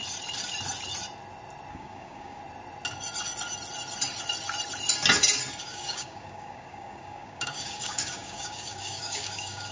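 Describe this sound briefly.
Wire whisk beating a cornstarch-and-water glue mixture in a stainless steel saucepan over a gas flame: four spells of fast scraping and clinking against the pan.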